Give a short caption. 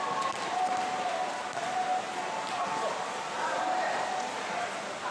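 Indistinct voices of players calling to each other across a small-sided football pitch, with a few sharp knocks of the ball being kicked.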